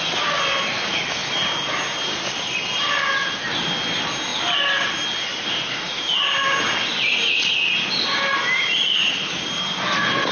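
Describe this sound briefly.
Wild birds chirping with many short, repeated calls, over a steady high-pitched hiss or whine in the background.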